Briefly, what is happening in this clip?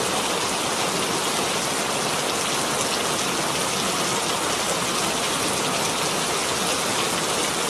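Rain falling steadily, splashing on a wet road.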